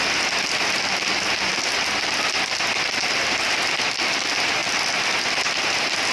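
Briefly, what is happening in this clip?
Steady rainfall: an even hiss dotted with many sharp ticks of drops striking nearby surfaces.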